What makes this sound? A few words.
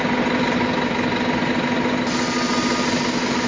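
bus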